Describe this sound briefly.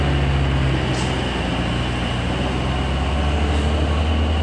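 Diesel engines of heavy trucks, tanker trucks and box trucks, running in low gear as they move slowly through a steep hairpin bend, a steady low drone that changes slightly as one truck passes and the next follows.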